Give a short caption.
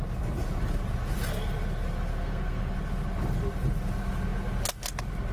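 Taxi's engine and road noise heard from inside the cabin, a steady low rumble as the car drives along.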